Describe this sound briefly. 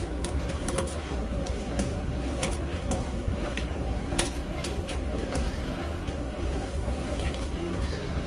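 Crushed pineapple in juice being scraped out of a can with a silicone spatula into a glass baking dish: faint wet squishing with scattered light clicks of spatula on can, over a low steady hum.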